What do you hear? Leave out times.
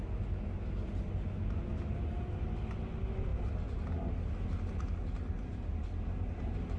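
Scania K230UB city bus's five-cylinder diesel engine idling quietly.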